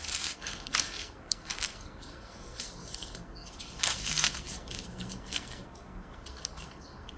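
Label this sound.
parchment paper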